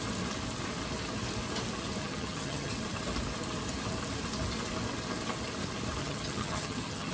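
Tomato-based stew simmering gently in a pot on a low stove setting: a steady, faint bubbling hiss.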